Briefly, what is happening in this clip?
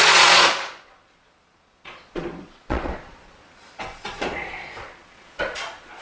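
Irregular knocks, scrapes and clatters of hand tools against wood as a wooden support post under a staircase is worked loose.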